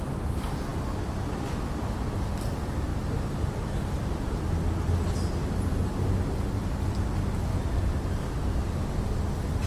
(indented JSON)
{
  "title": "Cologne - starting rain and thunder",
  "date": "2009-08-25 09:20:00",
  "description": "After several days of sunny weather, today's sky gives a preliminary taste of autumn: it is dark, grey and rainy. The recording captures the moment, when a heavy rain starts and thunder rolls.",
  "latitude": "50.93",
  "longitude": "6.93",
  "altitude": "57",
  "timezone": "Europe/Berlin"
}